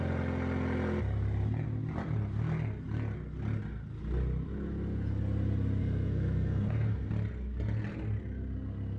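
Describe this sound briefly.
Ford Fiesta ST's 1.6-litre turbocharged four-cylinder engine idling steadily just after being started.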